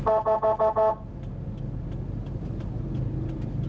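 A vehicle horn gives five short, rapid toots, the loudest thing here, over the steady low rumble of the car's engine and road noise heard inside the cabin.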